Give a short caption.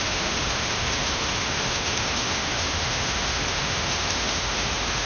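Steady rainstorm.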